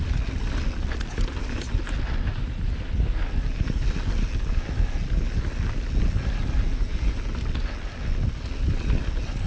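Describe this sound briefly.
Mountain bike descending a rocky dirt trail.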